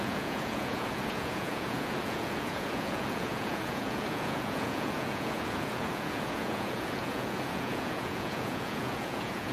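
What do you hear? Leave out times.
Steady rain falling, a dense, even hiss with no single drops, thunder or other events standing out.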